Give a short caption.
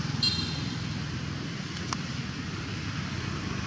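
Steady low rumble of distant motor traffic, with a few short, high, falling chirps scattered over it and a couple of faint clicks.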